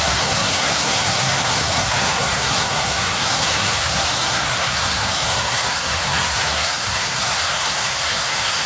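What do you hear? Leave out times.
Claas Lexion 7500 Terra-Trac combine running as it harvests corn with its 12-row chopping corn head, a loud steady mechanical rush of engine, header and threshing.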